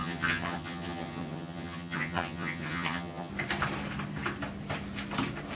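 Scattered light taps, clicks and small splashes as budgerigars step and dip around shallow plastic tubs of bath water, over a steady low hum.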